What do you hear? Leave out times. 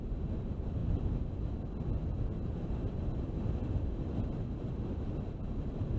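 Wind rushing over the onboard camera microphone of an FPV model aircraft in flight: a steady low rumble, with faint steady high tones above it.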